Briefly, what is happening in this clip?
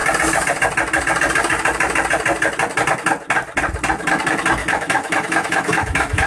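Treadle sewing machine running at speed.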